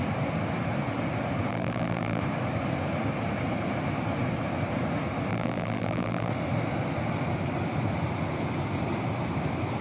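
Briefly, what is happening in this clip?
River rapids rushing over rocks: a steady, even rush of whitewater.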